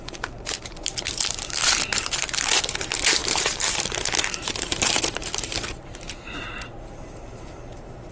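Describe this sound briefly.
Tearing and crinkling as a Panini Donruss basketball hobby box is unsealed and its foil card packs are handled and ripped open.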